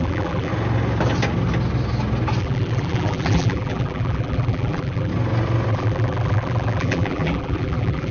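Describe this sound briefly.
Case 580K backhoe's diesel engine running steadily while the hydraulic controls are worked, with a few short clanks over it.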